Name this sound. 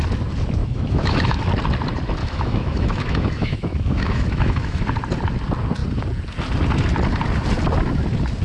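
mountain bike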